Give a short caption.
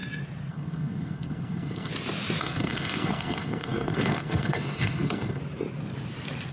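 Plastic cooking-oil bottle handled over a pot on a camp gas stove: sharp clicks and knocks of its screw cap.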